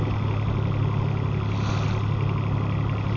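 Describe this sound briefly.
Boat engine running steadily with a constant low hum.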